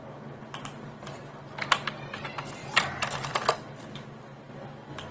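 Scattered keystrokes on a computer keyboard, a few sharp clicks at uneven intervals, in small groups through the middle and once more near the end, over a faint steady hum.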